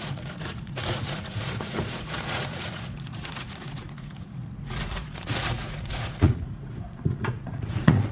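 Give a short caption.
Plastic grocery bags rustling and crinkling as vegetables are packed into a refrigerator's crisper drawer, with sharp knocks and clicks from the produce and the plastic drawer.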